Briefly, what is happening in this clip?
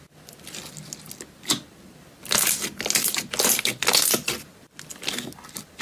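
Hands pressing, poking and squeezing slime, giving quick bursts of sharp crackling clicks and wet pops.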